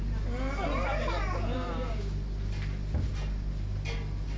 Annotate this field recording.
Brussels, Place Jules Dillens, Primus Automatic Laundry Wash, World Listening Day 2011.